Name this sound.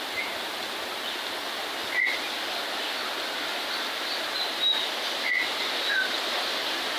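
bird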